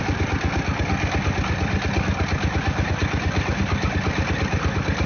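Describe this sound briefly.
Screw-type oil press (expeller) running with its drive engine, a steady engine sound with fast, even pulses.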